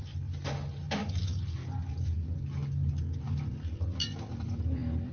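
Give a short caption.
A lemon squeezed by a gloved hand over raw chicken in a stainless steel bowl: scattered light clicks and knocks.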